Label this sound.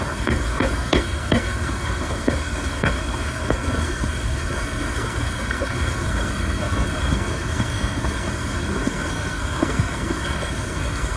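knocks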